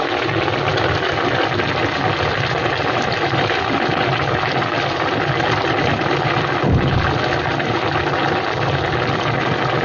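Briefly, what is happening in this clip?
Tomato gravy boiling vigorously in a pan with raw black-gram dumplings poaching in it: a steady bubbling crackle.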